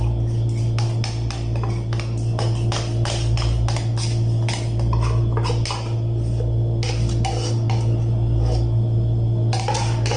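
Rapid irregular clicks and taps of a tin can and utensil while condensed milk is poured from the can into a plastic mixing bowl, coming in two flurries. A steady low hum runs underneath.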